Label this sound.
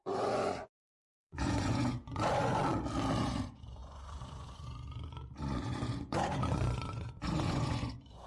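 bear and lion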